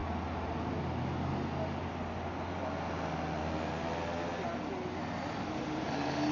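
Street traffic: car and city bus engines running as vehicles pass at low speed, a steady low rumble.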